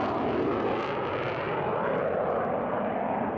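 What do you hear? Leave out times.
Sukhoi Su-57 fighter's twin jet engines, loud and continuous through a display manoeuvre, the pitch slowly sweeping up and down as it turns.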